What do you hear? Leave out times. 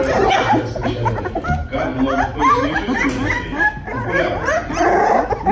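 A litter of three-week-old American Staffordshire terrier puppies whimpering and squealing, with many short, high cries overlapping and sliding up and down in pitch.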